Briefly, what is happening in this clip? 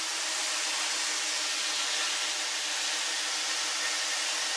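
A few clicks.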